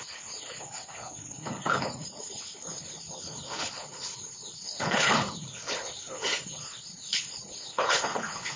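Dishes being washed by hand in a basin: scattered clinks and knocks of crockery and pans, with one louder clatter about halfway through.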